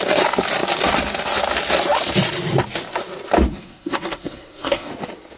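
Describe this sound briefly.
Plastic shrink-wrap being torn and peeled off a cardboard trading-card hobby box.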